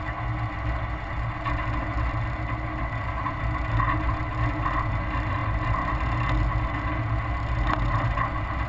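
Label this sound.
diesel engine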